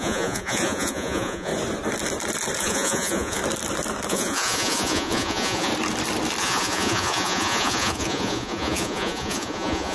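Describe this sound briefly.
Plastic instant-noodle packaging and foil seasoning sachets crinkling and rustling as they are handled.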